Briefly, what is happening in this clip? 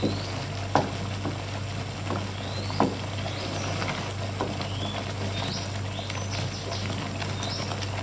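Thick cheese sauce simmering in a frying pan.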